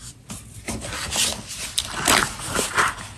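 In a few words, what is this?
paper handling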